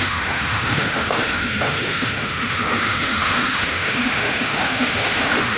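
Shallow creek water flowing steadily, with a single faint click about a second in.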